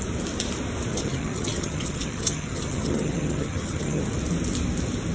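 Heavy rain falling on a wet concrete driveway: a steady hiss full of individual drops ticking, over a low rumble of thunder.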